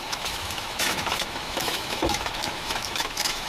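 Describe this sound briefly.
Thin bamboo strips clicking and rustling as they are threaded through and pulled tight around the rim of a hand-woven bamboo tray, in irregular scratchy clicks.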